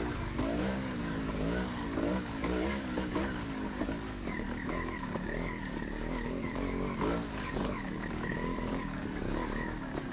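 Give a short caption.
Trial motorcycle engine at low speed, the throttle blipped up and down again and again as the bike picks its way over loose rocks, with scattered knocks from the wheels and suspension hitting stones.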